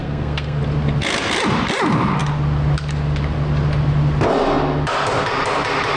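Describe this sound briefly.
Metal tool work on a pickup's front wheel hub: repeated sharp strikes over a steady low hum that drops out briefly a few times.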